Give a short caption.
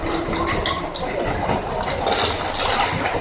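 Iyotetsu city streetcar rolling away over curved track and points.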